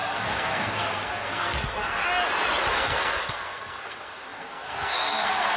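Arena crowd chatter, with a basketball bouncing a few times on the hardwood court about one and a half to two and a half seconds in.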